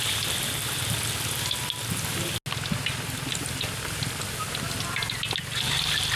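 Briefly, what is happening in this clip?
Battered frog pieces deep-frying in a wok of hot oil: the oil sizzles steadily with scattered pops and crackles.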